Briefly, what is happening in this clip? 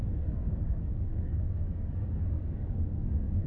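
Steady drone inside a moving Volvo FH truck cab: diesel engine hum with tyre and road noise.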